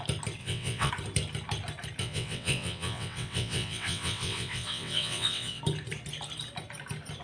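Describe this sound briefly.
Metal fork beating raw eggs in a china bowl: a fast, steady clatter of the fork against the bowl.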